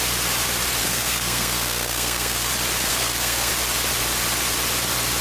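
Steady hiss of radio static from the received amateur-radio downlink, with a low steady hum under it and no voice on the channel.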